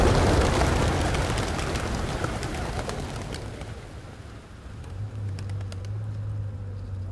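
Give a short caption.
Rock pigeons cooing, with a dense rush of many wings flapping.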